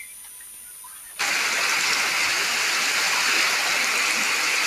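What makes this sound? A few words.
rain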